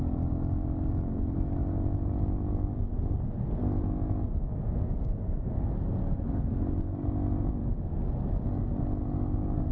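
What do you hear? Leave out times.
Dirt bike engine running while being ridden, its revs repeatedly rising and falling with the throttle, over a steady low wind rumble on the microphone.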